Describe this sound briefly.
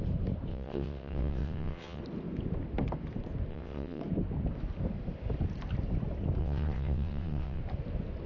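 Wind buffeting the microphone over small waves slapping against a kayak's hull, with scattered small clicks and taps.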